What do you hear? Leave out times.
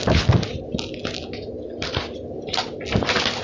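Paper crinkling and rustling in irregular bursts as sheets are handled.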